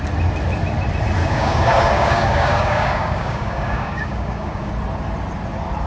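A vehicle passing by, its noise swelling to a peak about one and a half seconds in and fading again, over a steady low rumble.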